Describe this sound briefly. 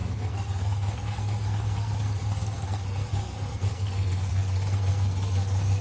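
Drag car's engine held at a loud, steady low drone on the starting line.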